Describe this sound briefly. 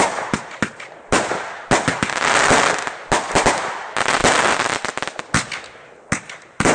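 Consumer aerial fireworks launching and bursting in quick succession.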